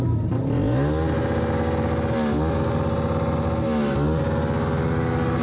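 Modified underbone motorcycle with an open exhaust pipe being revved hard. The revs climb about half a second in and are held high, dropping briefly about three times before climbing again.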